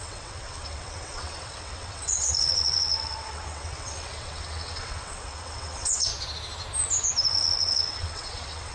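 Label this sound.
bird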